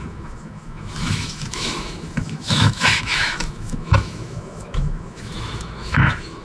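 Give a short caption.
Chef's knife cutting raw bone-in goat meat on a wooden chopping board: quiet slicing and scraping with a few sharp knocks.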